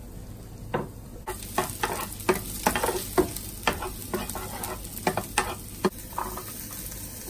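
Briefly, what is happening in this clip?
Diced vegetables and rice frying in oil in a frying pan.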